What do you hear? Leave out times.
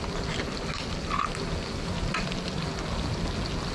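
Scallion-oil noodles sizzling faintly in a wok over a small portable gas burner that is running low on gas and not hot enough.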